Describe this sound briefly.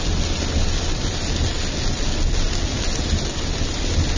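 Heavy rain falling on a moving car's roof and windshield, heard from inside the cabin as a steady hiss over the low rumble of the car on the wet road.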